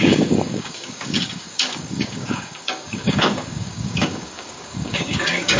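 Scattered light clicks and knocks of hands and tools on metal as an engine hanging from a crane is worked into an engine bay, the sharpest about two seconds in. Insects chirp steadily behind.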